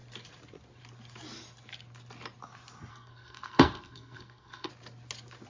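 Small plastic toys being handled, giving a scatter of light clicks and taps with one louder knock about three and a half seconds in, over a low steady hum.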